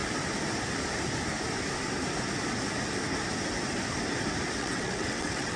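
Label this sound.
waterfall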